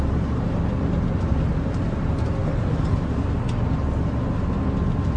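A loud, steady low rumble that starts suddenly just before and carries on without a break, with a faint thin tone joining about four seconds in.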